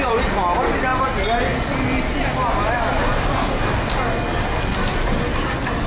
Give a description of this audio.
Walking at Traditional market, Traffic sound, Traditional market, Binaural recordings, Sony PCM D100+ Soundman OKM II